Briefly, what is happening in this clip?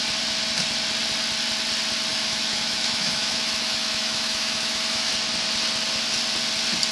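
Steady electrical hum and hiss from a sewer inspection camera rig, with a few sharp clicks spread through it as the camera head is pulled back along the drain pipe.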